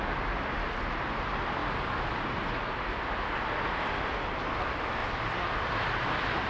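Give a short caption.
Jet engine noise from a Boeing 777-300ER moving along the airport ground: a steady rushing sound.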